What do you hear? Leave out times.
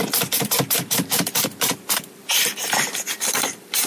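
Hand screwdriver driving screws that fasten a metal chair frame to an upholstered seat base: small squeaks and scrapes of metal on metal.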